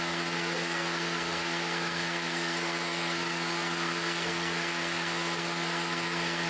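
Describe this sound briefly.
A steady machine hum with an even hiss underneath, holding the same pitch and level without a break.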